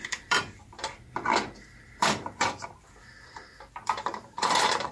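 Handheld safety can opener, the side-cutting kind that leaves no sharp edge, being clamped onto a tin can and cranked: irregular metal clicks and clacks, the sharpest a little past two seconds in and a quick run of them near the end.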